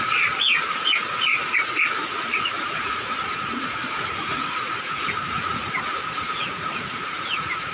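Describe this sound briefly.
A four-week-old broiler chick peeping loudly in rapid short, falling cheeps while it is caught and held in a scale bowl. These are distress calls at being handled.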